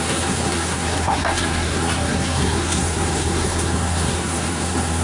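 Water poured from a measuring cup into the side water channel of a stovetop fish-grill pan over a gas burner, against a steady hiss from the burner and the grilling fish. Two short clicks about a second in.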